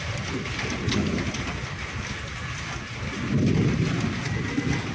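Steady hiss of falling rain with a low rumble that swells about three and a half seconds in.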